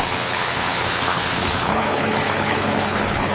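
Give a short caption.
Paramotor's Vittorazi Moster 185 two-stroke engine and propeller running steadily in flight.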